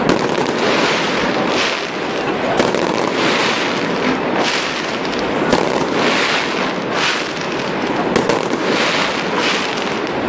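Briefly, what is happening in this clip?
Fireworks display.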